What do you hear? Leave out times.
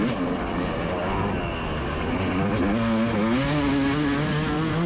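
Dirt bike engine being ridden hard.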